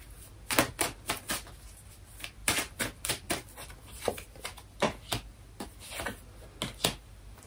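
Tarot cards being shuffled and handled: quiet, irregular flicks and taps coming in small clusters.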